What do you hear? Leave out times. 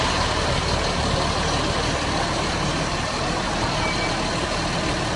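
Street ambience: a steady low rumble of an idling vehicle or nearby traffic.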